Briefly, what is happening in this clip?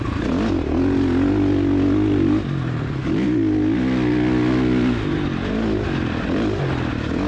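KTM 450 SX-F four-stroke single-cylinder motocross engine under hard riding, its pitch rising and dropping again and again as the throttle is opened and shut through corners, jumps and gear changes.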